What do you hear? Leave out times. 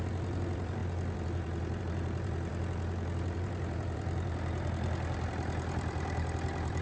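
Massey Ferguson 35X tractor's three-cylinder diesel engine running steadily under load while pulling a plough, heard up close from on the tractor.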